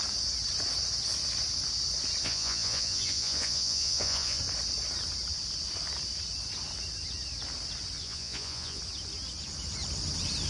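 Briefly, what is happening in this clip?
Insects in a steady, high-pitched chorus, an unbroken buzz.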